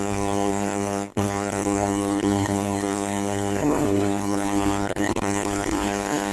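Steady electrical mains hum with a buzz of many evenly spaced overtones. It drops out for an instant about a second in.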